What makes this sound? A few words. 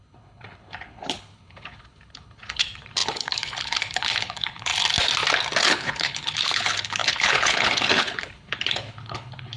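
handling noise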